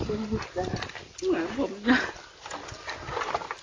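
Women chatting in Lao over a shared meal, with scattered light clicks from eating and tableware in the pauses.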